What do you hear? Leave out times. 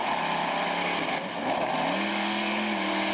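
Monster truck engine revving hard; its pitch sags.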